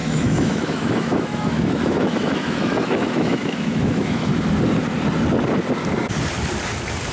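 A river barge's engine running with a steady low drone, mixed with wind buffeting the microphone. A brighter hiss comes in about six seconds in.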